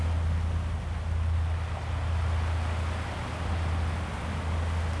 富岡里, Taitung City - near the fishing port
Sound of the waves, Aircraft flying through, The weather is very hot, in the coast near the fishing port, Yacht
Zoom H2n MS +XY
6 September 2014, 09:18